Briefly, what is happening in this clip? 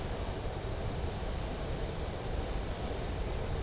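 Steady, deep rush of airflow around a glider's cockpit canopy in flight on aerotow.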